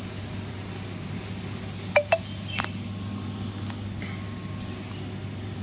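A steady low hum, like a motor or generator running. About one and a half seconds in come two short metallic clinks in quick succession, then a sharp click.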